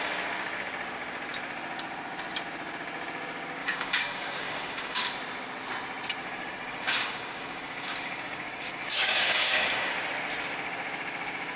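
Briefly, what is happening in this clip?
Automatic cold-forging hydraulic press line running.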